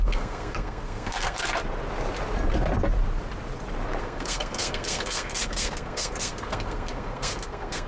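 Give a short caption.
Hands and a paper tissue rubbing in quick rhythmic strokes, in two longer runs, with a few knocks on a wooden table.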